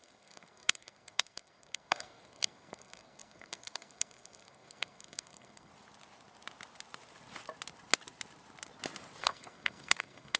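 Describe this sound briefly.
Small campfire of dry grass tinder and thin twigs catching and burning, with frequent sharp, irregular crackles and pops.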